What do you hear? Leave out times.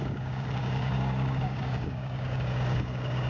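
Ultralight aircraft engine and propeller running steadily as the plane taxis slowly, a loud, even engine hum.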